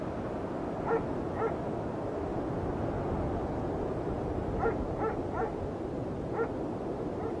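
A dog barking in short, fairly high-pitched barks: two about a second in, then a run of five in the second half, over a steady background hiss.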